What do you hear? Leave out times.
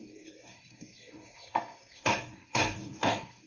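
A large knife chopping down through a fish onto a wooden block.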